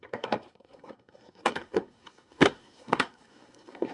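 A hard carrying case for a scale being shut and handled: a series of about six sharp clacks and knocks, the loudest about two and a half seconds in.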